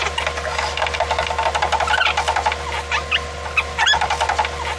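A stick stirring a plastic jar of hand soap and water, clicking rapidly against the sides with short high squeaks now and then.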